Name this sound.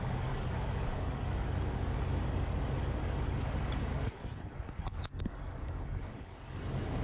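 truck engine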